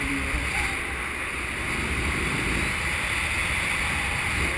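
Steady wind noise on an action camera's microphone from the airflow of paraglider flight: a low buffeting rumble with a hiss above it.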